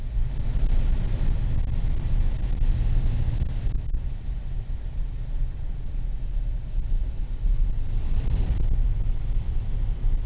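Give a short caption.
Interior sound of a 1941 Plymouth under way: its flathead straight-six running with tyre and wind noise, heard from inside the cabin.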